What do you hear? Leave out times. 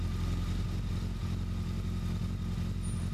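Honda CBR1100XX's inline-four engine through an aftermarket Scorpion exhaust, idling steadily.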